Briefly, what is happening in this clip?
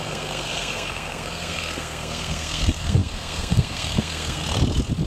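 Farm tractor's diesel engine running steadily under load as it pushes snow with a front snow pusher.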